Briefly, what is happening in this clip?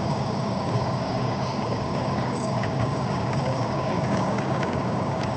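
16mm-scale narrow-gauge model diesel locomotive running with a train of wagons: a steady whine from its motor and gears over wheels running on the track, with a few sharp clicks, against hall chatter.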